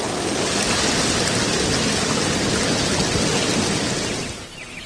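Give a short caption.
Mountain river rushing over rocks.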